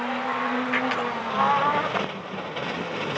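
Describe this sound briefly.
Cross-country rally car engine running hard, its pitch rising and falling as it comes on at full throttle and lifts off.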